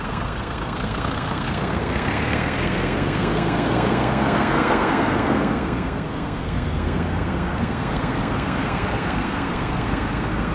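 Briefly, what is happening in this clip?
Steady city street traffic noise.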